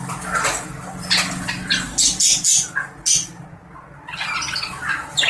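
Budgerigars chirping and squawking, with a run of short, sharp, loud calls about halfway through, then a brief lull before softer chatter resumes.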